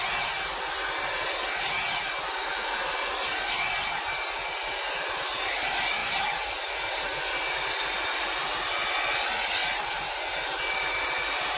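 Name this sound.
hair dryer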